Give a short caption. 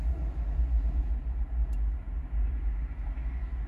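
A low rumble whose level wavers throughout.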